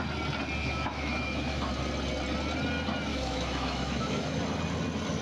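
SANY SY215C hydraulic excavator's diesel engine running steadily at a low rumble as the machine travels on its crawler tracks.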